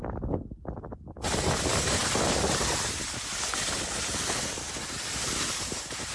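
Wind buffeting the microphone: a steady, rushing hiss without any pitch that starts abruptly about a second in, after a brief stretch of a voice.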